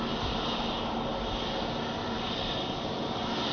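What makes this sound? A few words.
jet engine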